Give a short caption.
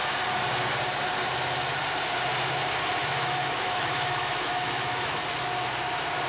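BNSF SD70ACe diesel-electric locomotives passing close by at the head of a coal train. Their EMD 710 two-stroke V16 engines give a steady, loud drone with a thin steady whine above it.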